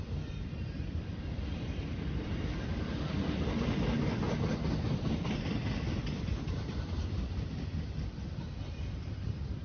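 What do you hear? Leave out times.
Intermodal freight train's loaded well cars rolling past close by, their steel wheels rumbling over the rails, swelling and easing slightly as the cars go by.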